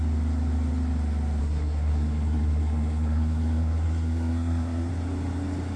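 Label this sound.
travel lift engine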